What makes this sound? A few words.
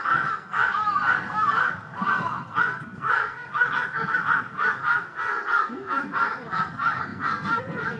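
animal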